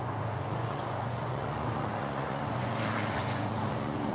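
A loud, steady engine drone with a low hum.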